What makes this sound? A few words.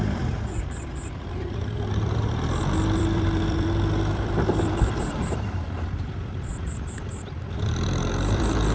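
tractor engine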